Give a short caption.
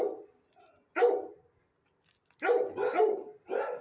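A dog in a shelter kennel barks repeatedly, in quick runs of several barks with short breaks between them.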